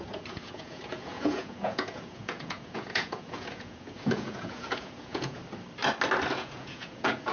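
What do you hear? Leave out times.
Irregular clicks, taps and knocks of a DDR3 laptop memory module being worked into a 2011 iMac's memory slot, plastic and metal against the aluminium case.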